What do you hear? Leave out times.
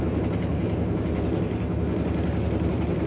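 Passenger river launch's engine running with a steady low drone, heard from on board, with a constant rushing noise over it.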